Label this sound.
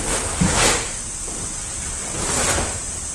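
karate kata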